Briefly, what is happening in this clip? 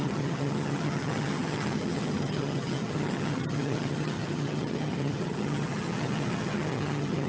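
Freight train of flat wagons loaded with steel bars rolling past at close range: a loud, steady rumble of steel wheels on rail, with high-pitched wheel squeal that comes and goes.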